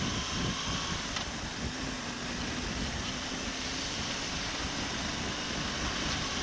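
BMW R1200GS flat-twin engine running steadily as the motorcycle rides along a road, with wind and road noise.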